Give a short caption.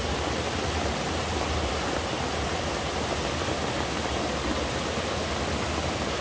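Mountain stream pouring down a small two-tiered cascade over boulders: a steady, even rush of water.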